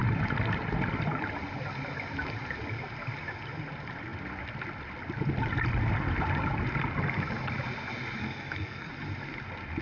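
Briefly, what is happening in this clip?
Scuba diver breathing underwater through a regulator.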